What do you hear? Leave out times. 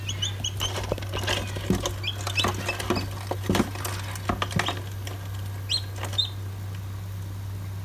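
Newly hatched chick peeping in short high cheeps, in two bouts, with scattered taps and knocks in between, over a steady low hum.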